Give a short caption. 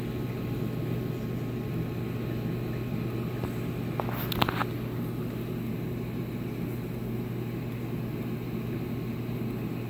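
Steady low hum of reef aquarium pumps and filtration running.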